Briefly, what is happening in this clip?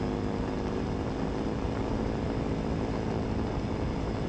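Kawasaki D-Tracker's single-cylinder four-stroke engine pulling away.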